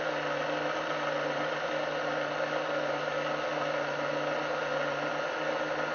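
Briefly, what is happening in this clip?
KitchenAid stand mixer's motor running steadily on its lowest speed, driving a fettuccine cutter attachment.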